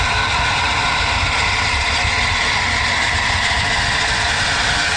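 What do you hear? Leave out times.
Three-cylinder LNER Peppercorn A1 Pacific 60163 Tornado working a train, its steady running noise slowly falling in pitch.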